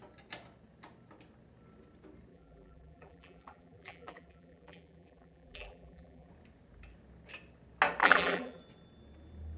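Light metallic clicks and taps of a wrench and cap screws being worked off the head of an internal gear pump and set down on a wooden bench. A louder metal clatter comes about eight and a half seconds in.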